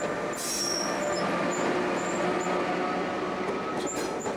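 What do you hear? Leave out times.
Locomotives passing close by on the rails in spliced shots. A Class 47 diesel-electric runs past with steady engine and wheel noise.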